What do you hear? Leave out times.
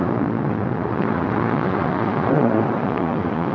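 Loud, steady rushing noise with a few faint clicks scattered through it.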